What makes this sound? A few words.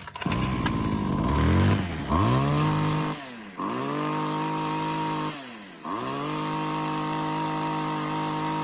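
brush cutter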